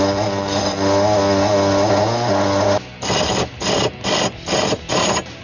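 Handheld body saw running steadily as it cuts through the plastic dash bracket, stopping sharply about two and a half seconds in. Then come five or so short, sharp rasping noises, about two a second.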